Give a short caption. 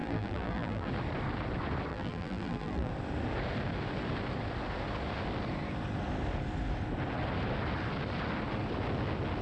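Yamaha XT250's single-cylinder four-stroke engine running steadily while the motorcycle is ridden, with wind noise over the microphone.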